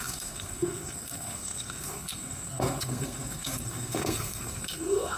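Close-up eating sounds of a man chewing a handful of rice and fish curry eaten by hand: scattered wet lip smacks and mouth clicks, the sharpest about halfway through.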